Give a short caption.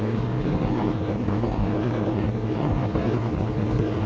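BMW 525d Touring F11 diesel engine under hard acceleration, heard inside the cabin, its note rising and dropping back at upshifts. Road and wind noise builds as the car gains speed toward about 200 km/h.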